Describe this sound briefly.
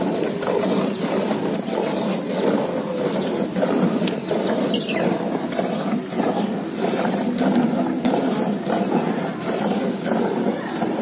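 Cow being hand-milked: streams of milk squirting in a quick, steady patter into a steel milk pail that already holds milk.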